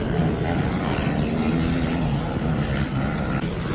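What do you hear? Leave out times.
Racing ATV engines revving hard, their pitch rising and falling continually with throttle and gear changes, with more than one engine heard at once.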